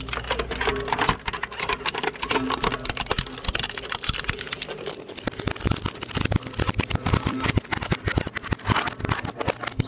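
Twin-shaft shredder's toothed cutter discs chewing a clear plexiglass motorcycle-helmet visor: a dense, rapid run of sharp cracks and snaps as the brittle plastic breaks, over the steady hum of the shredder's drive.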